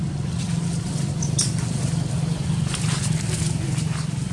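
Dry leaves rustling and crackling in short bursts as macaques scamper and scuffle over leaf-strewn ground, with the sharpest crackle about one and a half seconds in, over a steady low hum.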